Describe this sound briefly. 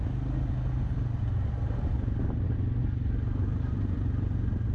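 ATV engine running steadily at trail speed, heard from the rider's seat, with tyre and rattle noise from the rocky dirt track.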